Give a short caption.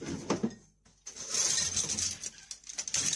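Kitchen utensils and cutlery clattering in a plastic caddy as they are handled and set down on a stainless steel sink draining board, in a series of sharp knocks and rattles. A brief squeak rising and falling in pitch comes first.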